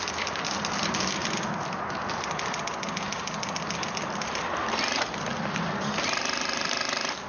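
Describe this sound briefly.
Classic Army M132 Microgun, an HPA-powered airsoft minigun, firing in long bursts: a rapid, buzzing rattle of shots over the whine of the spinning barrels.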